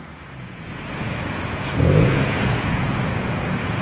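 Mitsubishi Lancer Evolution X's turbocharged four-cylinder engine idling. About two seconds in it is revved once, rising briefly before settling back.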